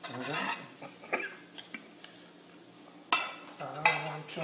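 Tomato sauce being spread across a glass baking dish, with soft stirring and scraping sounds, and frying sizzling in the background. Sharp knocks and clinks from the glass dish being shifted come about three and four seconds in.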